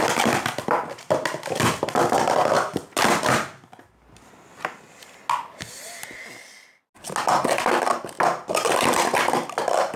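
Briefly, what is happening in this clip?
Plastic sport-stacking cups clattering rapidly as they are stacked up and down through the cycle sequence on a stack mat. The fast clatter comes in several runs with short pauses between them.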